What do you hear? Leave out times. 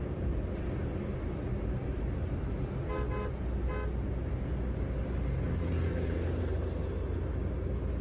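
Steady low road and engine rumble heard from inside a car cruising on an expressway.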